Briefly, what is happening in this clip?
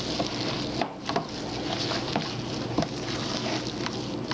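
Rubber spatula stirring and folding a thick muffin batter with chopped nuts and fruit in a plastic bowl: a continuous wet scraping and squelching.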